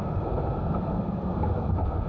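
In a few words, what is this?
locomotive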